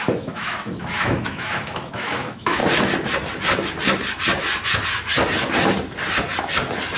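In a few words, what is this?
squeegee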